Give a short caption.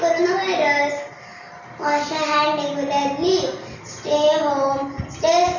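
A young girl's voice speaking in short phrases.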